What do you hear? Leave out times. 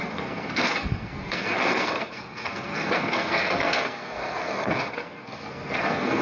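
Peterbilt 320 natural-gas automated side-loader garbage truck at work: the engine running and revving up and back down, brakes squealing briefly as it stops, and repeated metallic clanks and bangs from the side arm and carts.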